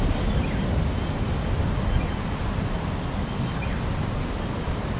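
Wind blowing across the microphone outdoors: a steady, low rush of noise with no distinct events.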